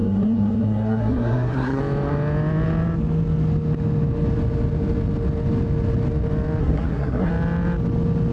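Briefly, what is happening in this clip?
Yamaha MT-09's inline-three engine through a Yoshimura R55 slip-on exhaust, with the bike under way.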